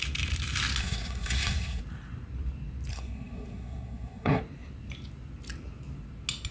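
Dry crumbled chalk pieces poured from a bowl onto a plate, a dense rattling patter for about two seconds; a single sharp knock follows a couple of seconds later.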